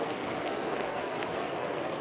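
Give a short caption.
River flowing: a steady rush of running water.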